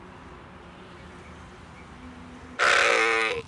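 A camel calling once, a loud call lasting under a second about three-quarters of the way through, over faint background noise.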